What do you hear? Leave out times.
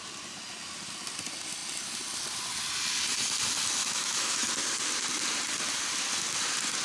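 N-gauge KATO D51 498 steam locomotive model pulling a train of passenger coaches along plastic model track, running with a light rattle of wheels on the rails.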